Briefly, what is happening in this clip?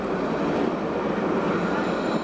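Alstom Citadis light-rail tram passing close by.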